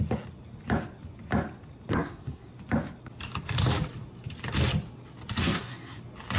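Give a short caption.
Kitchen knife chopping on a wooden cutting board.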